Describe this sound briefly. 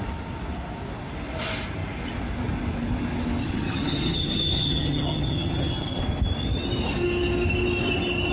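DB Regio double-deck regional train pulling into the platform.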